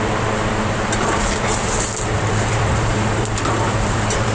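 Metal slotted spatula scraping and clicking against a tawa griddle while working a paratha: a crackly scrape about a second in and a few sharp clicks later, over a steady low hum.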